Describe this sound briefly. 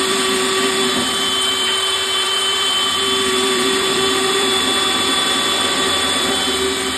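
Cordless drill pre-drilling pilot holes through hardwood cabinet face frames so the two faces can be screwed together.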